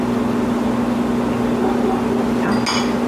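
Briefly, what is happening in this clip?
A steady low hum.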